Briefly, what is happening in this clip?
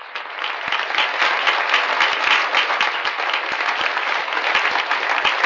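Audience applause: many hands clapping in a dense, irregular patter.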